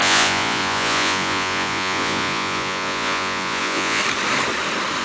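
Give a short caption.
Turbulent water churning and splashing against the concrete wall of a river-mouth channel open to the sea: a steady rushing hiss that swells in repeated surges.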